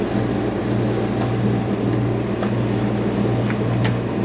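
Steady drone of a sailing catamaran's diesel engine running under way while motor sailing, with a few faint clicks in the second half.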